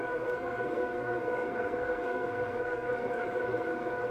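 Panasonic NV-MS1 S-VHS camcorder fast-forwarding an E180 VHS cassette: the tape transport gives a steady whine made of several even pitches over a light hiss.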